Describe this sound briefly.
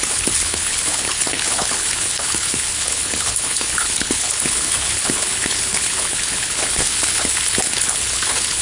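Steady rain falling: an even hiss with many separate drops landing close by, a few of them louder now and then.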